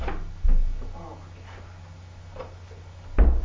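A wooden interior door being opened and then shut with a loud thud about three seconds in, with a softer thump about half a second in.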